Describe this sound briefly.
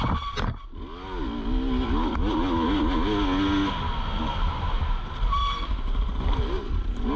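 Off-road motorcycle engine being ridden hard, its revs rising and falling over and over as the throttle is opened and shut.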